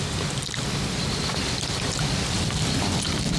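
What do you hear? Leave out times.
Close-up eating sounds of a person chewing and biting steamed chicken: scattered small wet clicks and smacks.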